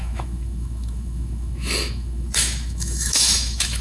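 Two sharp plastic clicks as a small portable SSD and its parts are handled and pulled from a plastic clamshell package, the second click the louder, over a low steady hum.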